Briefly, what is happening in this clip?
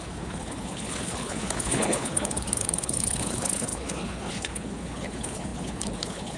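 Steady low rumble with a constant hum under it, mixed with wind and water noise, and a few faint soft knocks.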